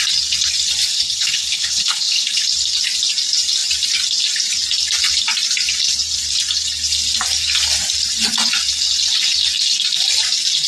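Fish pieces frying in hot oil in a kadai: a steady sizzle with many small crackles and pops, over a low hum.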